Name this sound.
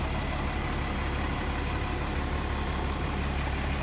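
diesel engine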